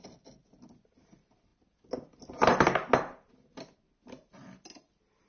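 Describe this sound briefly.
Cut steel bar pieces clinking, knocking and scraping as they are picked up, turned and stacked together by hand.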